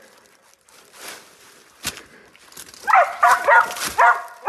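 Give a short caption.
West Siberian Laikas barking at a treed black bear: three bursts of sharp barks, a few at a time.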